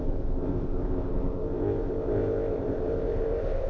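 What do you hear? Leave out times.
Ford Mustang Shelby GT500's supercharged V8 heard from inside the cabin at racing speed. The engine note climbs in pitch under full throttle, drops away under braking and downshifts, and climbs again several times, over a heavy constant rumble of road and wind noise.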